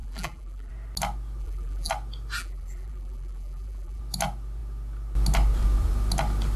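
A recording's faint background: a steady low electrical hum and a light static hiss, with a few sharp clicks. About four and a half seconds in, the static hiss gets clearly louder as the unprocessed version, without noise reduction, plays.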